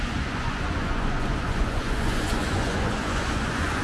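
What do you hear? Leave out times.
Street traffic on a wet road.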